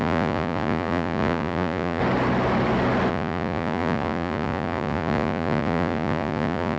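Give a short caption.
Open ultralight aircraft's engine and propeller running steadily in cruise flight, an even pitch held throughout, with rushing air mixed in.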